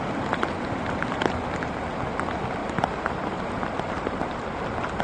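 Steady rain, with many scattered sharp drops hitting close by.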